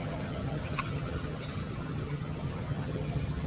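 Low rumble of a nearby motor vehicle's engine, turning to a rapid, even throb near the end, over a steady high-pitched hum. A single short click about half a second in.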